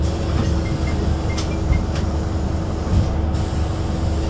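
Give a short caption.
Scania CK280UB city bus with its five-cylinder 9-litre diesel idling.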